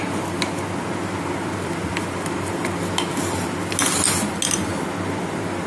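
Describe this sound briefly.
A knife scoring cashew fudge in a glass baking dish, its blade tip ticking lightly against the glass every so often.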